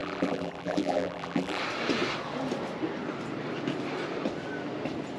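Footsteps and irregular clattering and rattling while walking across a tiled floor, with a short hiss about one and a half seconds in and faint indistinct voices in the background.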